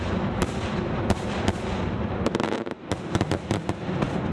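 Aerial firework shells bursting one after another: sharp bangs over a continuous rumble, coming thick and fast in a dense cluster in the second half.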